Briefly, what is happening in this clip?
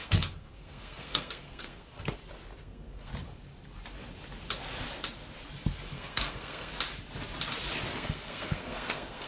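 Irregular light knocks and clicks, about a dozen of them, over low room noise.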